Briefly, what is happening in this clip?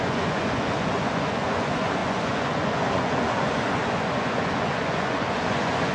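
Ocean surf breaking, with wind on the camcorder microphone.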